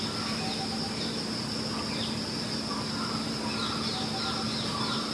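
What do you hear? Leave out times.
Outdoor ambience: small birds chirping in short repeated series.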